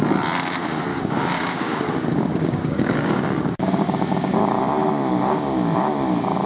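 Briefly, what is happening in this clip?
Two drag-racing motorcycles at full throttle.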